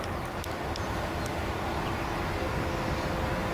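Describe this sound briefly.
Distant tractor with a boom-arm flail hedge-cutter running, a steady low rumble.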